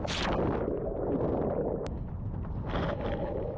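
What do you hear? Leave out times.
Wind rumbling on the microphone over rushing, splashing water, swelling and fading in several surges.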